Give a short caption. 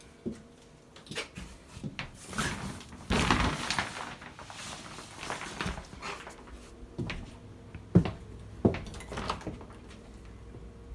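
Footsteps and phone-handling noise while walking through rooms with wooden floors.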